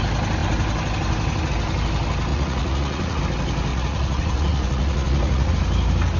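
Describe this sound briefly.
Heavy diesel engine of a backhoe loader or tipper lorry, running.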